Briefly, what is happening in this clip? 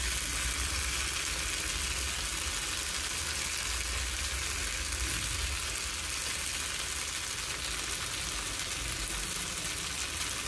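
Chopped sweet potato leaves, onions and peppers sizzling steadily in a nonstick frying pan, with a low hum underneath.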